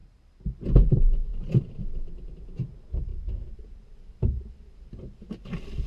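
SUV rear liftgate opening about half a second in, followed by scattered knocks, thumps and rustling as stretched fur pelts are set into the cargo area, heard from inside the vehicle.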